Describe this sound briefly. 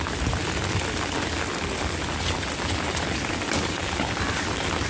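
Steady rain falling on wet tiles, a continuous hiss with scattered light patters.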